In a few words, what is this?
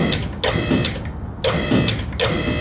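hydraulic pump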